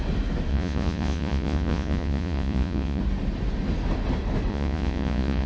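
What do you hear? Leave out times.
Manifest freight train passing close by at a steady speed: a continuous rumble of the rolling cars, with the steel wheels clacking rapidly over the rail joints.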